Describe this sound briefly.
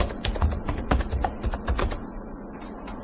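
Computer keyboard being typed on.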